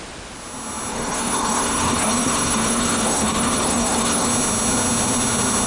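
Steady background hum and hiss fading up about half a second in, with several thin, steady high-pitched tones over it.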